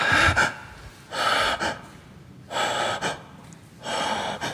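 A man breathing heavily close to the microphone: four loud, rasping breaths, about one every second and a half.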